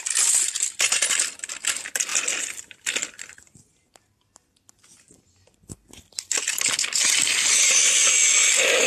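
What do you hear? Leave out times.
Small battery-powered toy train engines running on plastic track, their gear motors whirring and wheels scraping as two engines push against each other head to head.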